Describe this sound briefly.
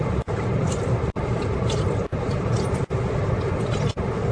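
Cooking at the stove over a steady low hum: liquid poured from a spoon, a metal ladle clinking and scraping in a pot.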